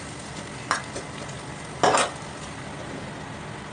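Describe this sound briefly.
Sautéed vegetables sizzling steadily in an aluminium pot as a ladle stirs them.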